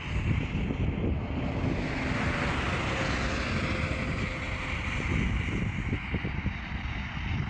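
Road traffic noise with a heavy, ragged low rumble throughout; the hiss swells in the middle as a vehicle goes by, then eases off.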